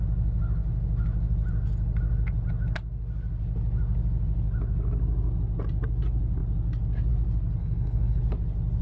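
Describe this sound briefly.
A steady low engine hum throughout.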